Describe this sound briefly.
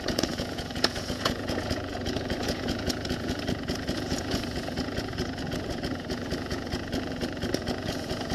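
Enduro motorcycle engine running steadily at low throttle, with frequent rattles and knocks from the bike over rough ground.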